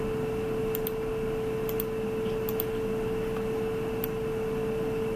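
A steady mid-pitched electrical hum over a hiss, with about five faint, sharp clicks of a computer mouse spread through it.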